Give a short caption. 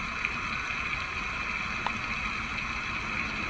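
Steady rushing noise that does not change.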